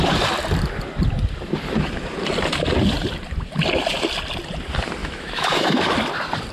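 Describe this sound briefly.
Hooked pike thrashing at the surface beside a boat, water splashing in irregular bursts.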